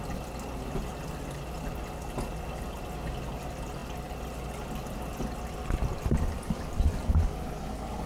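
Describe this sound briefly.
Aquarium water circulating, a steady trickling and bubbling with a low hum underneath.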